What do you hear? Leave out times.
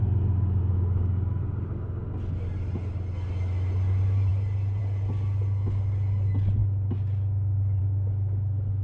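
JR Freight DF200 diesel-electric locomotive pulling away with a train of empty tank wagons.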